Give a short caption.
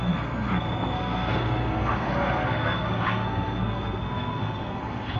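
Bull terrier making small vocal sounds as it plays, with scattered sharp clicks and scuffs, and a steady high tone that keeps stopping and starting.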